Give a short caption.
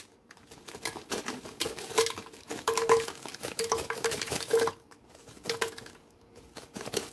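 A plastic bag of frozen berries crinkling and the frozen fruit clattering into a plastic blender jar, in irregular bursts with short pauses.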